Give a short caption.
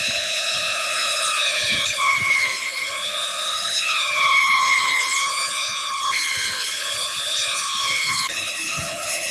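Handheld trim router running at high speed and cutting along the edge of an end-grain wooden tabletop. Its whine dips and recovers again and again as the bit takes the cut.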